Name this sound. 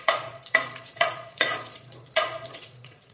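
stirring spoon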